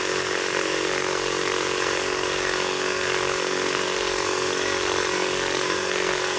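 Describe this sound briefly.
12-volt direct-drive piston air compressor running steadily under load, pumping up its tank with the line past its failed check valve crimped off.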